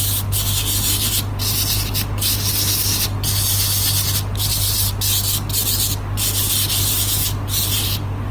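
A palm rubbing loose coloured sand over the sticky surface of a sand-painting card, pressing the grains into the adhesive: a gritty, scratchy hiss in repeated strokes about once a second with brief breaks, stopping shortly before the end.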